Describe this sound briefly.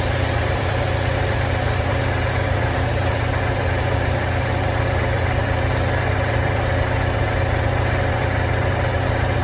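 A steady low mechanical hum runs throughout.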